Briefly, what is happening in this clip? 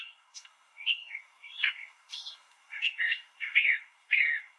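California thrasher singing.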